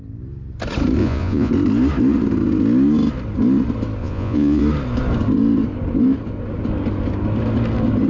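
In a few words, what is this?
dirt bike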